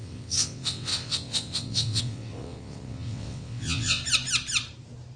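Young parakeets calling: a quick run of short, shrill squeaks, about five a second. After a pause comes a second rapid run of falling chirps.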